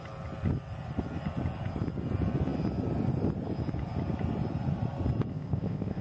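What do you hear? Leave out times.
Electric motor of an RC model Coast Guard rescue boat, driving a low-pitch three-blade propeller, running steadily at speed out on the water with a low hum.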